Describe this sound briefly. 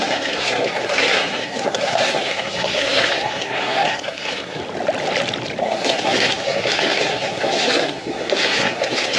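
Someone wading through shallow water.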